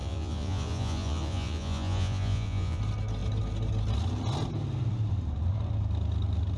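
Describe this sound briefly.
A 1929 Ford Model A hot rod's engine, heard from inside the car: it idles with two short revs.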